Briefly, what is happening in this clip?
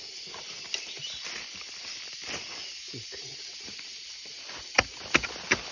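A hand digging tool chopping into the soil at the base of a bamboo clump to dig out a sweet bamboo shoot.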